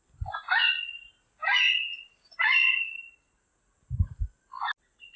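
Diademed amazon parrot calling: three loud, many-toned calls about a second apart, then several shorter, softer calls near the end. A few low thumps come in just past the middle.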